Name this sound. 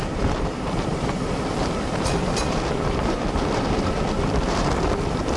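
tram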